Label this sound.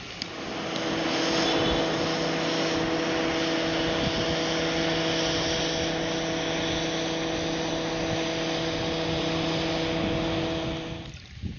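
engine, water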